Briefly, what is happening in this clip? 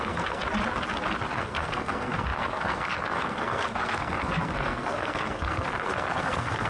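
Deccan Queen Express passenger train running at high speed: a steady rush of wind with the rumble and irregular knocks of the wheels on the rails, heard from the open side of a moving coach.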